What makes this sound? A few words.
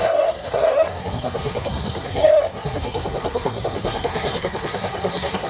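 steam train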